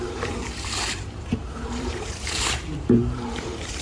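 A long-handled water scraper pushing soapy dirty water across a soaked rug: wet swishing strokes, with two sharp knocks, one right at the start and a louder one about three seconds in.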